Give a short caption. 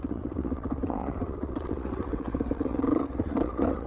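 Kawasaki dirt bike engine running on a trail ride, its note swelling and easing as the throttle opens and closes, with a few sharp knocks from the bike over rough ground.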